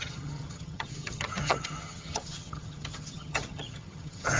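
Small clicks and scrapes of a screwdriver turning out the screw that holds a nylon roller wheel in the bottom of a timber sliding door, with a brief louder scrape near the end.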